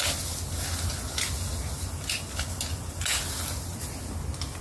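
Hand pruning shears snipping mandarin fruit stems during harvest: several sharp, separate clicks, the loudest about three seconds in.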